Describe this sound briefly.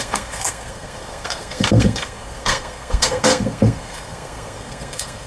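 Hands working cardstock on a sliding paper trimmer: scattered clicks, taps and paper rustles.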